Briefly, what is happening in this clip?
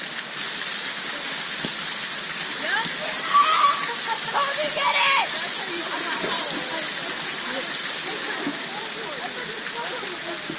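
Steady rush of water pouring from a pool's tree-shaped fountain into the pool, with children splashing.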